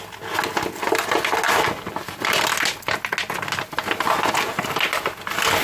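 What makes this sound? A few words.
paper packaging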